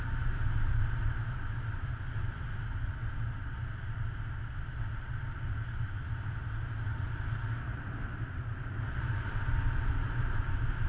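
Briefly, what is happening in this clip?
Wind rushing over the microphone of a camera on a road bike descending at speed, mixed with tyre noise on asphalt: a steady rush with a deep rumble underneath.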